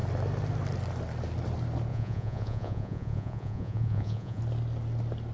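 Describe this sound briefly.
Ford Bronco driving: a steady low engine and road drone with scattered small clicks and rattles.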